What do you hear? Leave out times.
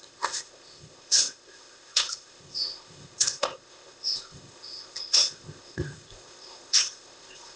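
Wet mouth smacks from eating ripe mango flesh.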